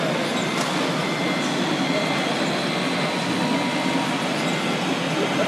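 Steady, noisy hall ambience: a constant rumble and hiss with people talking in the background.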